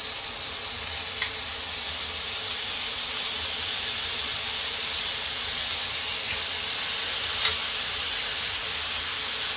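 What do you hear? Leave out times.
Bacon and hot dogs sizzling steadily on a hot non-stick induction grill pan.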